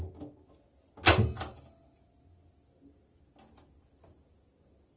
Lock - Unlock
locking and unlocking a door
key, door, keys, unlocking, lock, locking, unlock